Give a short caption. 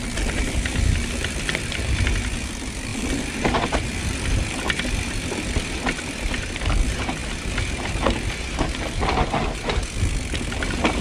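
Mountain bike rolling down a dirt trail: a steady low rumble with frequent irregular clicks and rattles as the bike goes over bumps.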